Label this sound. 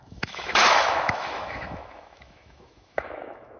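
shotgun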